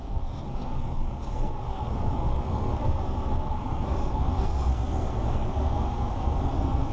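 Steady low rumble of road and engine noise inside the cabin of a moving vehicle.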